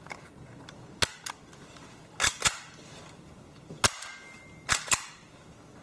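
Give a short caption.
HFC HA121 spring-powered airsoft pistol being cocked and fired over and over.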